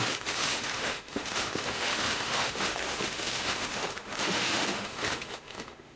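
Clear plastic bag crinkling and rustling as a boot is slid out of it and the bag is handled, with a louder burst of crinkling about two-thirds of the way through.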